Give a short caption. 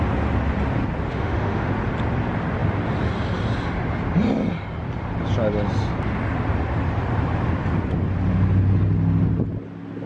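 Road traffic and idling car engines: a steady low engine hum under continuous traffic noise.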